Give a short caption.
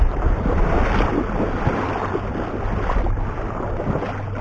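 Water splashing and sloshing around a small boat moving across a marsh, full of small irregular splashes, with wind rumbling on the microphone.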